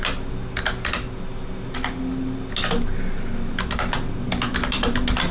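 Typing on a computer keyboard: irregular keystrokes coming singly and in small quick clusters.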